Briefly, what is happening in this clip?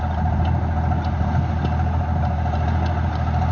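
Combine harvester's engine running steadily, unloading paddy through its auger into a lorry.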